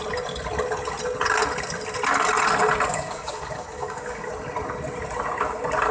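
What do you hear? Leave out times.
Bench drill press running with a steady hum as its 4.4 mm bit drills into the aluminium main frame of an overhead fishing reel.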